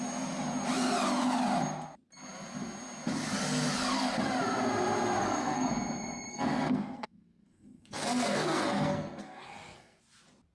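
Metabo Li-Power cordless drill/driver driving screws through a metal drawer slide into wood, in three runs of a few seconds each, its motor whine falling in pitch as the screws drive in.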